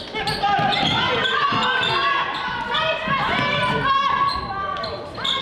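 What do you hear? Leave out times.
Basketball game sounds in a gymnasium: a ball bouncing repeatedly on the wooden court, with voices calling out through most of it, echoing in the large hall.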